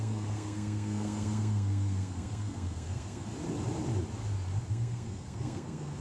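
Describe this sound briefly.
Jet ski engine running close by.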